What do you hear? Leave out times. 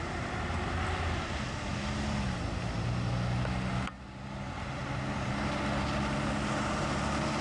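Ford Ranger pickup's engine running at low speed with road noise as the truck comes closer, getting gradually louder.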